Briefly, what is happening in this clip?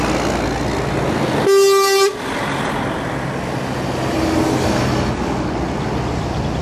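Trucks in a passing convoy sounding their air horns over the rumble of their diesel engines.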